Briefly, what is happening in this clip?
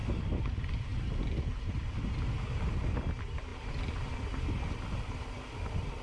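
Wind buffeting the microphone: a steady, unbroken low rumble with a fainter hiss above it.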